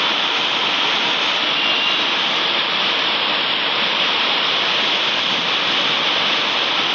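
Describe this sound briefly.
Heavy rain pouring down in a steady, loud hiss.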